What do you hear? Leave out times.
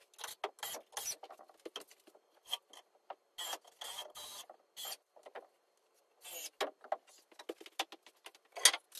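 Work on timber framing and sheathing boards: scattered knocks and clicks.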